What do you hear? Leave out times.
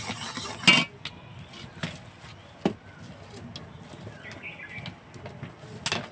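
Metal spatula stirring and scraping in a metal karahi of boiling jaggery syrup.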